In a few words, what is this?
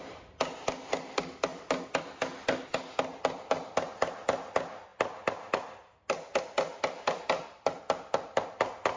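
hammer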